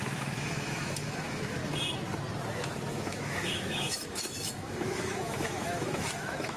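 Busy fish market din: background voices over a steady engine hum, with a few sharp knocks of a cleaver striking a wooden log chopping block, the loudest cluster about halfway through.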